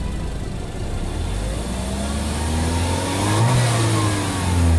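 Peugeot 3008's 1.6-litre turbocharged inline-four engine revving: the pitch climbs for about two and a half seconds and falls back, with a short knock at the peak.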